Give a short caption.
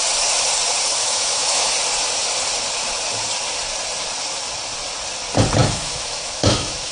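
Hot tadka (spiced oil tempering) sizzling and hissing as it is poured into a pot of kadhi, the sizzle slowly dying away.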